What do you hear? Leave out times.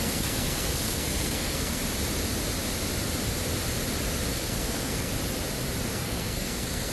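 Large waterfall: heavy river water pouring over rock ledges, a loud, steady rush of water.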